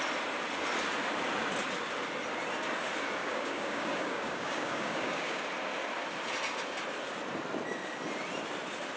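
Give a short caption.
Crude-oil tank cars of a freight unit train rolling past with steady wheel-on-rail noise and a few clicks.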